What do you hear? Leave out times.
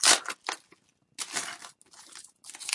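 Upper Deck Series 1 hockey card pack torn open by hand, the foil wrapper crinkling as the cards are pulled out and handled.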